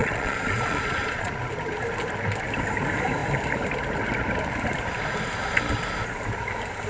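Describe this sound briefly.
Muffled underwater ambience picked up through a camera's waterproof housing: a steady rushing noise with scattered faint clicks throughout.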